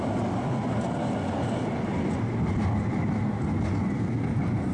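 Heavy traffic passing close by on a city bridge, a loud steady rumble with a faint high whine joining about two seconds in.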